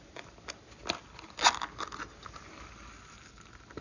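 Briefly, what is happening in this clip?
Hands handling bead-covered slime and a soft silicone container, giving scattered crackles and clicks.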